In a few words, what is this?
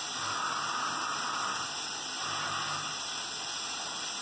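welding torch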